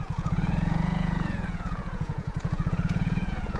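Hero Splendor motorcycle's single-cylinder engine running as the bike rides slowly, its steady exhaust beat picking up and easing off twice.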